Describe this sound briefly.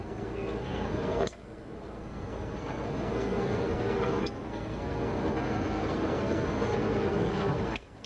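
Wire nail making machine running: a steady mechanical clatter over a hum.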